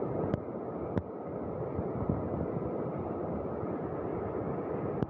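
Fast-flowing floodwater rushing down a street: a steady, dense rush with a few brief clicks.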